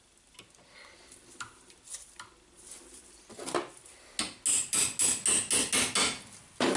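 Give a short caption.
Steel hammer striking the arm of an Allen key fitted in a drill chuck held in a bench vise, knocking the screw-on chuck loose from its shaft.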